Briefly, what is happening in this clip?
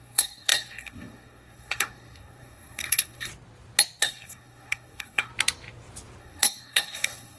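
Click-type torque wrench tightening the five lug bolts of a VW Golf R front wheel.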